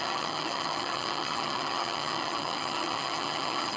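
Steady hiss of FM radio static from an MP3/FM module's tuner sitting on 88.1 with no station, played through a TPA3118 amplifier board and subwoofer.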